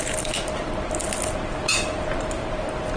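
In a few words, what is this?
cutlery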